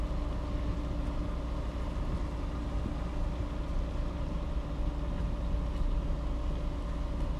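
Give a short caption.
Car driving slowly, heard from inside: a steady low engine and road rumble with a faint hum.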